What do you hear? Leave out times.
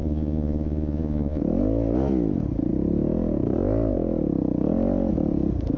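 Dirt bike engines racing, revving up and down over and over as the riders work the throttle around the track.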